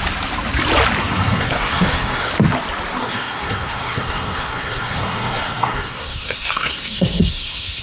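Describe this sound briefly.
A canoe paddled through a shallow riffle.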